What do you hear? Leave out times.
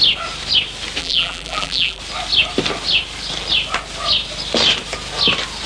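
A bird chirping steadily.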